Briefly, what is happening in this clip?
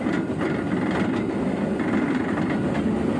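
Heavy truck's engine being revved.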